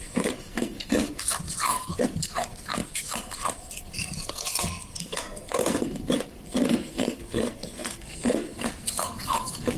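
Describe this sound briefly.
Hard clear ice being bitten and chewed.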